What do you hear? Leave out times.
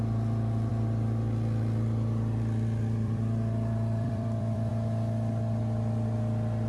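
Original MerCruiser 3.0 four-cylinder sterndrive engine of a 1983 Grady White 228 Seafarer running steadily while the boat is under way, a constant low drone; the engine runs smoothly.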